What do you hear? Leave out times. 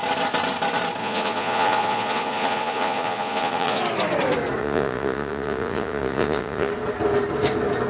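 Bead roller running as it presses beads into 3-inch mild steel exhaust tubing: a steady mechanical whir with a constant patter of small clicks.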